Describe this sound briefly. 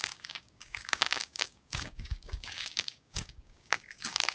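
Dried plaster clay cracking and crunching as it is squeezed and broken apart by hand: irregular bursts of crisp crackles as the hard coloured shell splits and the crumbly inside crushes.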